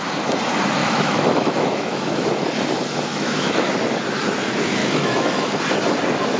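Boeing 737-300 freighter's CFM56-3 turbofan engines running at low power as it taxis past: a steady jet rush with a thin high whine.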